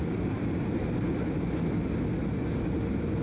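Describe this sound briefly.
Steady cabin noise of an Airbus A320neo in flight, heard from inside the passenger cabin: a constant engine drone and rushing airflow with a steady low hum running through it.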